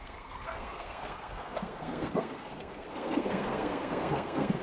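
Small sea waves washing against rocks, with wind buffeting the microphone; the wash grows louder about three seconds in.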